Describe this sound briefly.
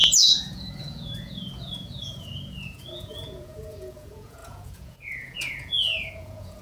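Double-collared seedeater (coleiro) chicks, 12 days old, chirping.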